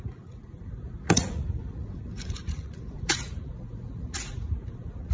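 Rifle drill by a Tomb of the Unknown Soldier sentinel: four sharp slaps and clicks of hands striking the rifle, about a second apart, as it is brought up and onto the shoulder. The first is the loudest, over a low outdoor murmur.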